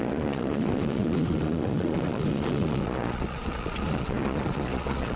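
Wind buffeting the microphone: a loud, uneven low rumble, with a couple of faint clicks about three and a half and four and a half seconds in.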